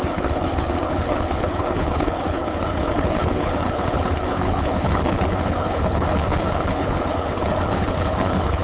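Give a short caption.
Inverted Rotax 582 two-stroke twin turning a wooden three-blade propeller, running steadily in flight, heard from inside the cockpit as a loud, even drone.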